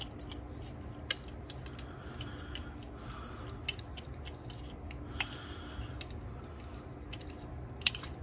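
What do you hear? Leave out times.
Scattered small clicks and ticks of fingers and a thin wire tool working a rubber belt onto the pulley of a Nakamichi cassette deck's plastic azimuth-control mechanism, over a low steady hum.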